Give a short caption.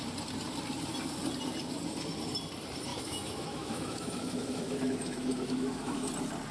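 John Deere tractor's diesel engine running steadily under load while the rear-mounted GreenSystem rotavator churns through dry soil.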